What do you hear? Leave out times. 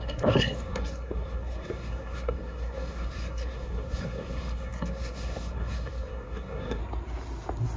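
Small eating and handling noises with chopsticks and a rice bowl.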